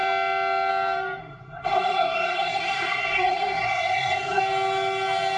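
Air horn of a WDG-6G diesel locomotive sounded as it approaches with a container train: one blast cuts off just after the start, a second lasts about a second and a half, then a long continuous blast begins about one and a half seconds in. Under the horn runs the low rumble of the train on the track.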